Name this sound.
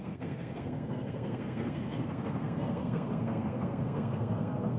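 steam locomotive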